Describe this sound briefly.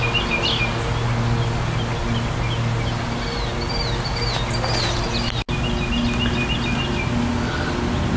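Small birds chirping in quick repeated phrases over a steady low hum.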